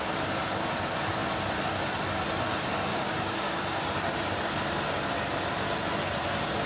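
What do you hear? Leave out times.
Hydraulic drill jumbo working at a tunnel face: a loud, steady machine noise with no let-up.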